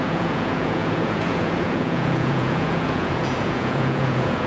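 Steady, loud rushing noise with a low hum under it; the hum drops a little in pitch about two seconds in.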